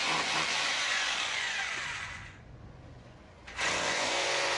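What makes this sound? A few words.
power drill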